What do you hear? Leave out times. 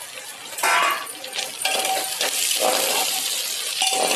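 Onions and vegetables sizzling in hot ghee in an aluminium pressure cooker, with a spatula scraping and clicking against the pot as they are stirred.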